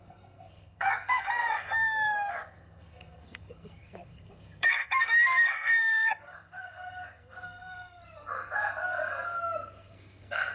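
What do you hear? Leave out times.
Vietnamese bamboo bantam rooster (gà tre) crowing repeatedly.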